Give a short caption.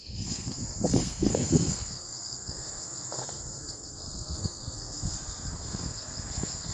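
Crickets chirping steadily in a high, fast-pulsing chorus. Three long swells of low rumbling noise come and go over it, louder than the insects.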